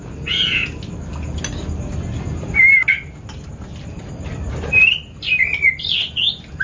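A bird giving short chirps and squawks, several spaced a second or two apart, with a quick run of them about four and a half to five and a half seconds in.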